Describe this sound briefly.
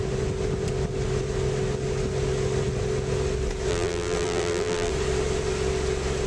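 Zanussi ZWF1421W washing machine spinning, heard from inside its drum: the motor and drum give a loud, steady whine and hum at a constant speed.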